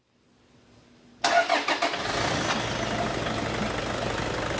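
Toyota D-4D diesel engine starting about one and a half seconds in, with a brief loud flare as it catches, then settling into a steady idle.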